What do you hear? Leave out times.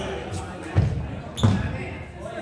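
Badminton rackets smacking shuttlecocks in several sharp hits, with heavy low thuds of players' feet landing on the wooden court floor.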